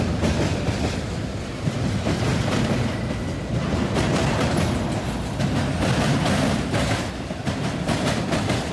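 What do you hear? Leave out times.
Intermodal freight train cars rolling across a railroad diamond, the wheels clacking and banging over the crossing in a repeating pattern that swells and dips as car after car passes.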